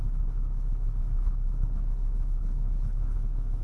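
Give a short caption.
Sports car engine running at low speed, a steady low rumble.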